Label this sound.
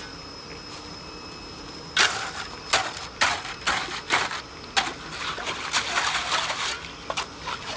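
shovel in water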